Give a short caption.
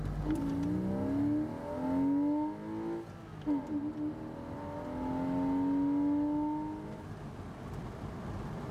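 The stock 2.7-litre flat-six of a 2000 Porsche Boxster 986 under full-throttle acceleration, heard from inside the cabin.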